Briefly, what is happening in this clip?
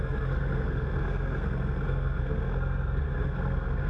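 Motorcycle engines idling steadily while stopped, a low even running with no revving.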